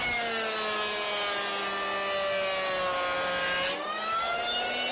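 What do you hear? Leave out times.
Triton 180 mm electric hand planer running and cutting hardwood in repeated passes: the motor's whine sags in pitch as the blades bite in and rises again between passes, several times, with a rough shaving noise during each cut.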